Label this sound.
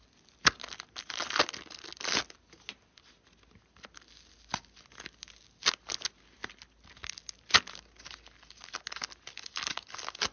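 plastic bag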